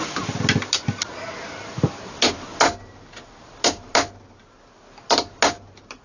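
Hammer blows on a drift, driving the stuck water distribution pipe out of a Volvo Penta inboard marine diesel. About eight sharp strikes, irregularly spaced and several in quick pairs.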